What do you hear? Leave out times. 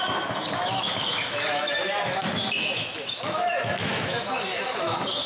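Floorball game sounds echoing in a large sports hall: players and bench calling and shouting, over repeated knocks of plastic sticks and ball and steps on the court floor.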